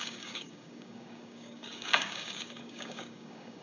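Hands handling loose needle roller bearings, fitting them into a connecting rod's small end around a socket: a short rustle at the start, one sharp click about two seconds in, then a few faint ticks.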